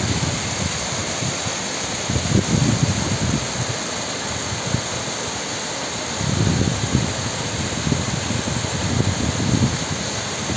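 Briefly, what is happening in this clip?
Small waterfall cascading over mossy rock, a steady rushing splash of falling water.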